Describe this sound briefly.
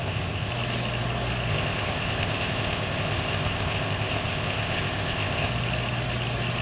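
Reef aquarium equipment running: a steady low pump hum under a constant wash and trickle of circulating water.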